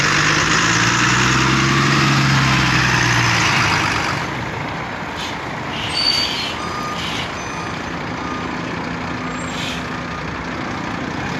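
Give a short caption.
Diesel city bus engine in a bus depot.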